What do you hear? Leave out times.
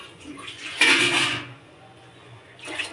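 Kitchen sink work: water splashing and pouring in several separate bursts, with metal pots and utensils clanking.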